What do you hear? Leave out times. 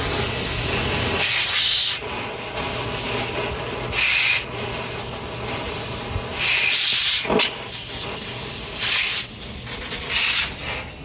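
Oxy-acetylene torch flame hissing steadily on steel.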